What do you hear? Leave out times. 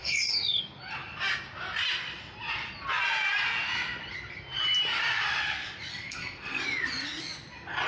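Parrots calling: short harsh squawks mixed with clear whistles that slide down in pitch, or rise and fall, repeated in separate calls.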